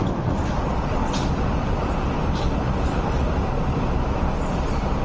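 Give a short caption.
Metro Cammell MLR electric train running, heard from inside the passenger car: a steady low rumble of wheels on track and running gear, with a few faint clicks.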